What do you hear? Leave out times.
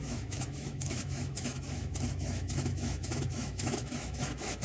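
Wet gesso being brushed across a board in quick back-and-forth strokes, a steady scratchy rubbing.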